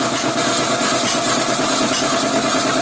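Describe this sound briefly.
1880s Eagle ten-saw cotton gin running under belt drive from a hit-and-miss engine.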